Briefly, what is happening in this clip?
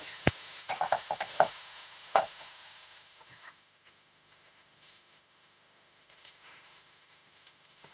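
Locusts frying in a pan, stirred with a metal utensil: repeated sharp scrapes and clicks of the utensil on the pan over a hiss of sizzling.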